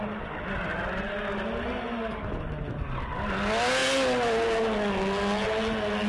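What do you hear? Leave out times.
Ford Fiesta rally car drifting, its engine revved hard with the pitch wavering up and down under the throttle, over loud squealing, skidding tires.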